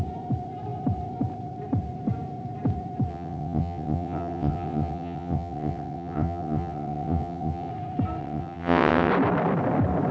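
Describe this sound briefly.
Film soundtrack suspense effect.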